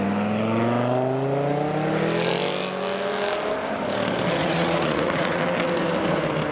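Dodge Viper GTS's V10 accelerating away, its pitch rising steadily for about three seconds, then a second car's engine running past at a steadier pitch.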